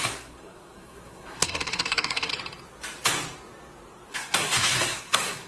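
Computer keyboard struck by a Shiba Inu's paws: a fast rattling run of key strikes lasting about a second, about one and a half seconds in, with a few separate knocks of paws landing on the keys before and after.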